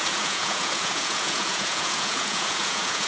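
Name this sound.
river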